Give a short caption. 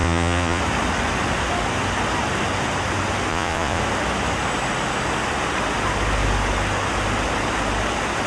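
Water splashing steadily as it cascades in sheets over the tiers of a large fountain into its basin, with a low rumble of road traffic rising and falling now and then.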